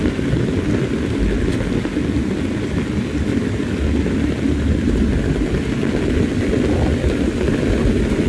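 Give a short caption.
Heavy rain falling steadily, a dense even hiss and patter of drops with no let-up.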